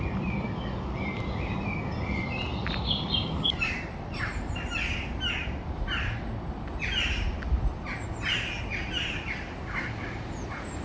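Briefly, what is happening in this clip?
Birds calling.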